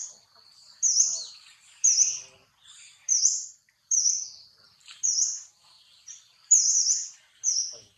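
A bird calling over and over, short high chirps coming about once a second.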